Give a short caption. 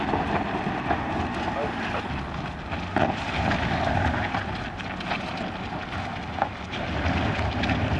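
Land Rover Defender engine pulling under load as it climbs a rutted dirt and gravel track in rock mode.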